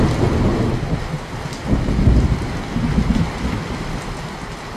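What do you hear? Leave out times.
Heavy rain drumming on a metal roof, with scattered sharp ticks of single drops.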